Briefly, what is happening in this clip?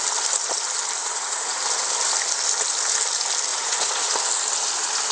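Bacon frying in a skillet: a steady hiss of hot grease with scattered small pops, as raw strips are added to the pan.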